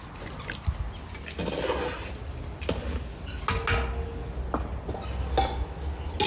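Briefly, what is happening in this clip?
A long metal ladle stirring rice in boiling water in a large aluminium pot, clinking and scraping against the pot's rim and sides: several sharp clinks.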